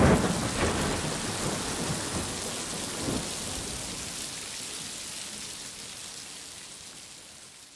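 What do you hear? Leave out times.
Steady rain with thunder.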